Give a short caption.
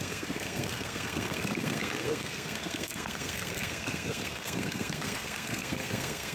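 Tyres rolling and rattling over a loose dirt-and-gravel track, with wind rushing over a handlebar-mounted microphone.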